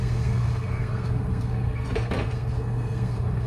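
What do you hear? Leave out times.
Room tone: a steady low hum.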